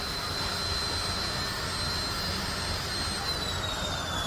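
Large steam-powered circular sawmill blade spinning with a steady high whine over the noise of the mill. About three seconds in, the whine starts to drop in pitch as the blade slows.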